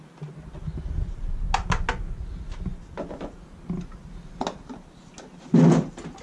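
Clicks, knocks and rustling from hands working in an engine bay, setting a plastic funnel into the oil filler neck and handling a can of engine flush, with a low rumble early on and one louder noise lasting about a third of a second, about five and a half seconds in.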